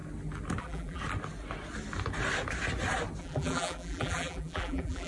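A freshly glued paper strip in a journal cover being rubbed down by hand to burnish it flat and secure, giving soft repeated scuffing strokes that grow stronger after the first second or so, with a few sharp ticks near the end.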